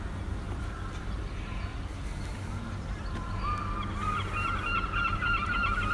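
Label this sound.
bird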